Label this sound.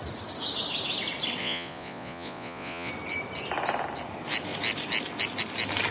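insects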